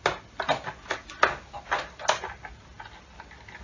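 Quick, irregular clicks and taps as a dial-scale lamp holder is twisted out of its mount by hand inside a Pioneer TX-8500 II tuner: about ten in the first two and a half seconds, and one more near the end.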